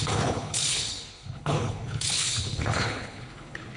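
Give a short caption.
Metal clicks, knocks and clanks of a steel bearing separator and puller being worked with a wrench while pulling the old bearing race off a wheel hub.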